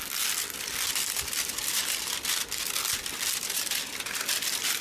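Clear plastic wrapping on a diamond painting canvas crinkling continuously as hands rub and lift it, a dense run of irregular crackles.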